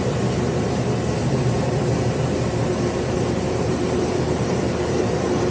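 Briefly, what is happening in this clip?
Roto 360 XL rotary carpet extractor running steadily as it cleans wet carpet: a constant motor hum mixed with the hiss of vacuum suction through its hose.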